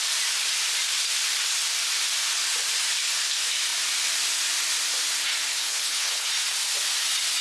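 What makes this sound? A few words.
griddle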